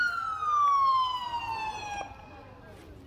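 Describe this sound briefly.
Police car siren sounding in short bursts: a few quick yelp sweeps.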